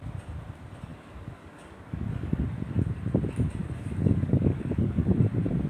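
Low, fluctuating rumble of moving air buffeting a clip-on microphone, growing louder about two seconds in.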